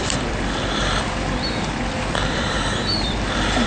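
Steady outdoor background noise, with two sharp clicks a fraction of a second in and a couple of faint, short high chirps later on.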